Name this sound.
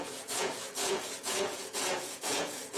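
hand saw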